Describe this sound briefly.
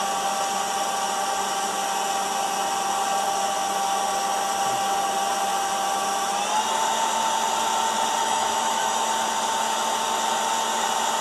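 Electric CNC spindle motor, driven by a Bosch Rexroth EFC 5610 VFD, running at about 8,000 to 13,600 rpm.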